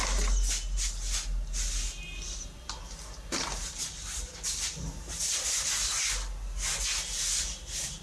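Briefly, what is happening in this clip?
Spring-loaded desoldering pump firing.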